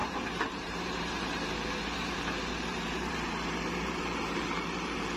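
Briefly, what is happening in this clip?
Caterpillar E120B excavator's diesel engine running steadily under working load as the machine swings and digs.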